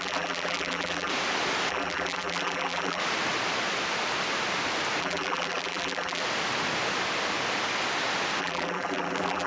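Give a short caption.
Kilchis River rushing over its bed, a steady hiss of water with no pauses.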